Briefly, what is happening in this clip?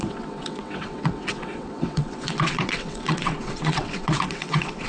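Irregular small clicks and taps of a screwdriver turning out the top screw of a Springfield Trapdoor rifle's stock.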